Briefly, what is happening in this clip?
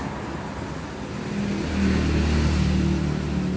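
A motor vehicle's engine passing by.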